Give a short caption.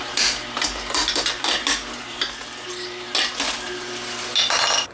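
Kuvings vertical slow juicer running with a steady motor hum, with irregular cracking and knocking as produce is crushed by the auger and pushed down the feed chute.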